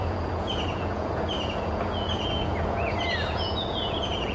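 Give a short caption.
White-throated kingfisher calling.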